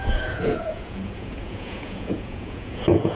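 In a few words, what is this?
rooster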